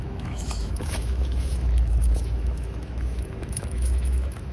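Low rumble of wind buffeting the microphone while walking, with light footsteps and scuffs on asphalt and a brief rising squeak at the very start.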